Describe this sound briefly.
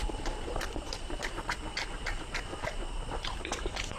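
Close-miked mukbang eating: a man chewing and biting glazed roast meat, with many sharp wet mouth clicks and smacks and a few longer chewing noises.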